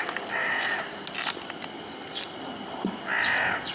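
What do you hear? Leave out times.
Crows cawing in repeated runs of three or four caws, with short high chirps in between and a faint steady high tone underneath.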